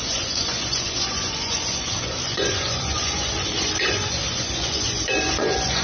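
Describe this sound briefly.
Wooden spatula stirring a frying masala in a metal pot, knocking against the pot now and then over a light sizzle.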